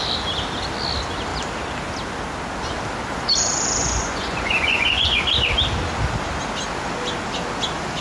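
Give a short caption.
Small songbirds singing over a steady background hiss.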